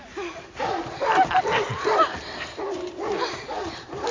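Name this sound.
dog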